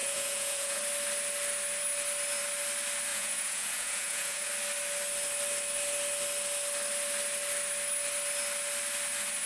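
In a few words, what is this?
fogger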